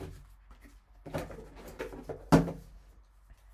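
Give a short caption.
Cardboard card box being opened and its contents handled with gloved hands: irregular knocks and taps of cardboard and plastic, some sharp and some soft, over a faint steady low hum.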